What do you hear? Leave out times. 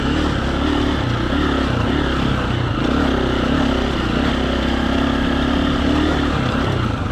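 KTM dual-sport dirt bike engine being ridden on a trail, its pitch repeatedly rising and falling as the throttle opens and closes.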